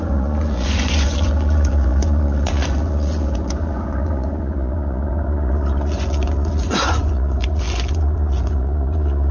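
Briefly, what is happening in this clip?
A steady low engine drone runs underneath the scraping, crunching and knocking of a dry log and sticks being handled and set in place on a forked support.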